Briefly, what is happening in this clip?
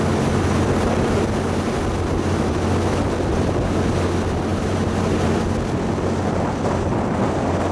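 Steady low drone of a 190-foot water-jet fast support vessel's engines running at speed, with wind on the microphone and the rush of the churning wake.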